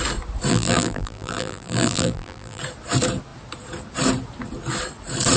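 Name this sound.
woodworking tool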